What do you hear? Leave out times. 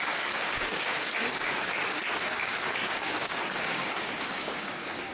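A church congregation applauding.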